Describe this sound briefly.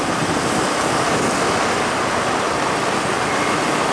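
Heavy road vehicles with engines running and steady traffic noise.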